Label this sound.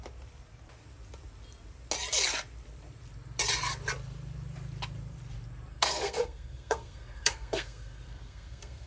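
wok spatula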